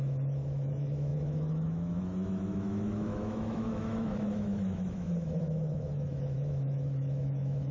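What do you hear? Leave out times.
Race car's engine heard from on board, revving up along the straights and easing back into the turns.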